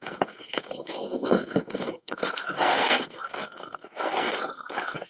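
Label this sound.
paper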